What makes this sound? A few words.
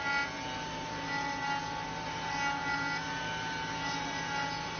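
CNC router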